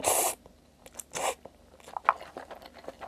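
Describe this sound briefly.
Chewing and crunching on battered fried food.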